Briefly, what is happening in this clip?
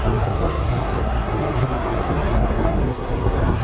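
Wind rushing over the microphone and road rumble while riding an electric two-wheeler at speed, with a faint steady whine under it.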